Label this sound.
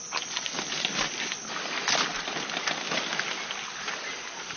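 footsteps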